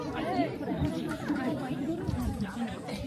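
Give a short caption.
Several people talking at once, their overlapping voices making a steady chatter.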